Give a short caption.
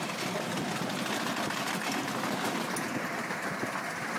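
A 7¼-inch gauge miniature steam train heard from its front seat, running steadily along the track with a continuous rattle of wheels on rail.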